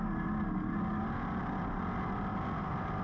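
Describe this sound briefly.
A 305 sprint car's V8 engine running at high revs on the dirt track, heard onboard from the driver's seat.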